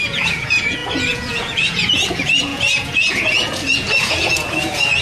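A group of ducklings peeping: many short, high chirps repeating rapidly and overlapping, starting a moment in.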